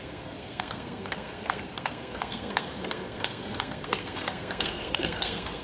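Table tennis ball clicking sharply off the paddles and table during a rally, about two to three ticks a second, over a low crowd hum. A few short high squeaks come in between.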